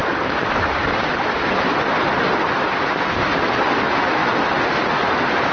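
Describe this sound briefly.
Rain falling steadily onto the surface of a lake, an even, unbroken hiss of drops.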